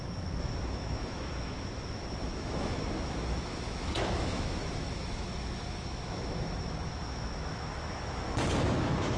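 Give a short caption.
Two fireworks shell bursts booming over a steady background rumble.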